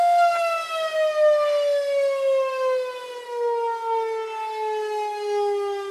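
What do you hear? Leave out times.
Darley STH-10 outdoor warning siren sounding an alert blast.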